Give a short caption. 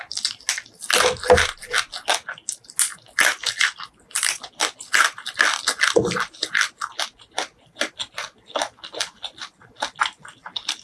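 A person chewing food close to the microphone.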